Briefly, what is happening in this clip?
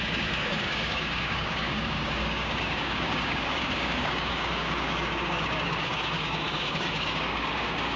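Class 52 'Western' diesel-hydraulic locomotive drawing a train past at close range.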